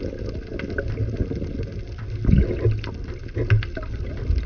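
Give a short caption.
Muffled underwater sea noise picked up by a submerged camera.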